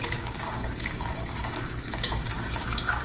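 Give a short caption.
Clam broth being poured through a paper-towel-lined strainer into a pot: a steady trickling stream of liquid.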